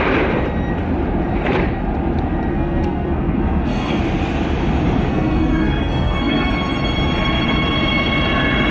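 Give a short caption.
Metro train at the platform with its electric drive whining in several steady tones over a low rumble.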